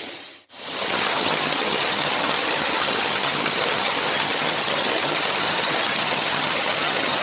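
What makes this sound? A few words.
stream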